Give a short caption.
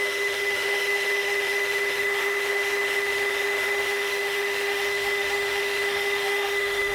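Handheld craft heat gun running steadily, blowing hot air to dry a coat of hairspray on a tumbler. Its fan gives an even whir with a steady hum and a high whine.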